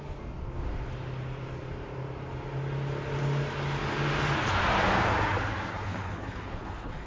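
A 1965 Dodge Coronet's 361 cubic-inch V8 with dual exhaust drives up and passes close by. Its note climbs as it approaches and is loudest about four and a half seconds in, then drops in pitch as the car moves away.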